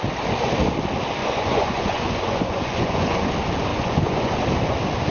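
Strong wind rushing and buffeting the microphone, with small river waves lapping and breaking on a sandy shore; a steady, rough rushing noise.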